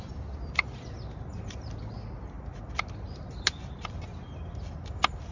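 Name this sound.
clicks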